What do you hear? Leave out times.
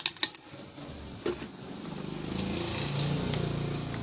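Toothbrush scrubbing the solder side of a CRT TV circuit board wet with lacquer thinner, cleaning around freshly soldered joints. It goes in spells of quick, scratchy back-and-forth strokes.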